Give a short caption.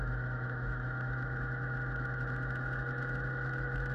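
Motorcycle engine running steadily at road speed under a low rumble.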